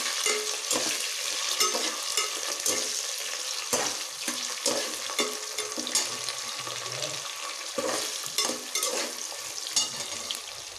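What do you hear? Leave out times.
Chopped onions and curry leaves sizzling loudly as they hit hot tempering oil in a pressure cooker, stirred with a steel ladle that clicks and scrapes against the pot.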